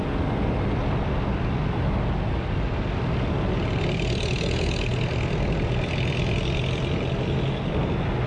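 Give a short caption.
Motorcycle riding in town traffic: steady engine and road noise, heaviest in the low rumble.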